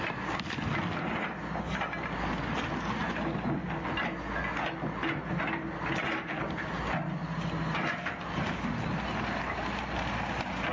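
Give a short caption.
An excavator bucket crushing and breaking up a wood-panelled hull, with steady cracking and splintering of wood and panels over the low running of the machine's engine.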